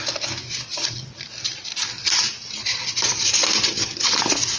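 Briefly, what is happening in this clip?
A sheet of square origami paper being folded and creased by hand: faint, irregular paper rustling with small crackles.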